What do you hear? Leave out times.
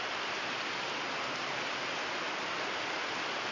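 Heavy rain falling steadily, a dense even hiss with scattered drop ticks.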